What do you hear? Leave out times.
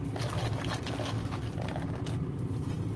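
Light clicks, taps and soft plops as diced bacon and beef are tipped from a plastic tub into a cast-iron Dutch oven of broth, over a steady low hum.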